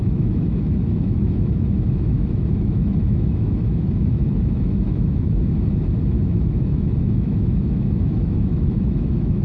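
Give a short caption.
Steady cabin noise inside a Boeing 737-700 on approach: its CFM56-7B engines and airflow heard from a window seat over the wing, deep and unbroken.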